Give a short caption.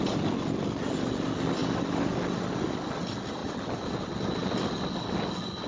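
Steady loud road noise of riding at highway speed in a group of motorcycles: engines running under wind and tyre rush, with a thin steady high whine.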